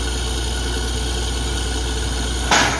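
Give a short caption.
Truck-mounted borewell drilling rig running, its engine a steady low drone.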